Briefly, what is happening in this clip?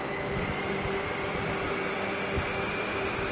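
Ford Fiesta ST's turbocharged 1.6-litre four-cylinder, on its stock tune, making a full-throttle pull on a chassis dyno over a steady loud hum.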